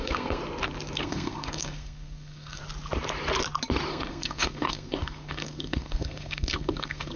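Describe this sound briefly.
Close-miked eating of stracciatella pudding mousse: wet mouth smacks and chewing, with many small sharp clicks and crunches from the chocolate flakes in the creamy mousse.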